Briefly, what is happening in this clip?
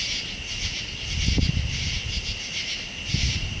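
Night insects chirping in a steady, fast-pulsing chorus.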